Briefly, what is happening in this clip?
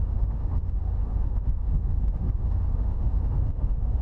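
Wind buffeting the microphone of a camera on the back of a BMW 320 convertible driving with the top down, over a steady low rumble of engine and road noise.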